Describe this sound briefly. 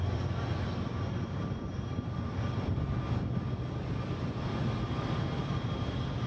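Amtrak Pacific Surfliner bi-level passenger cars rolling past, a steady rumble of wheels on rail with a faint steady whine above it.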